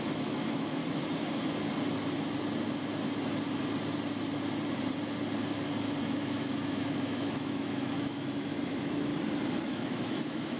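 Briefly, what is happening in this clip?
Steady, loud drone of the Long-EZ chase plane's piston engine and pusher propeller, mixed with rushing airflow, heard from on board in level flight.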